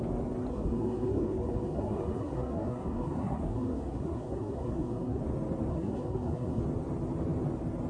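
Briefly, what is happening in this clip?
A police patrol car's engine and road noise while it drives, heard from inside the car.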